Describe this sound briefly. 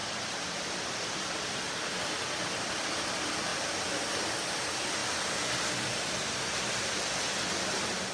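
Several early-1950s Lionel O gauge trains running at once, including a twin-motor Santa Fe F3 diesel: a steady rushing whir of wheels on three-rail tinplate track and open-frame motors.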